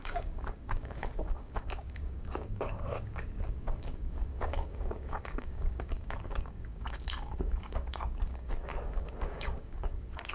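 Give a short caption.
Close-miked chewing of a mouthful of Indian sweets.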